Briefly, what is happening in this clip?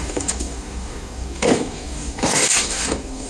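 Thin clear plastic clamshell container clicking and crinkling as pieces of diced fruit are dropped into it, in scattered sharp clusters of clicks.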